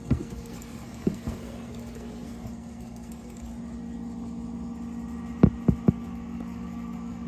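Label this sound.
plastic tub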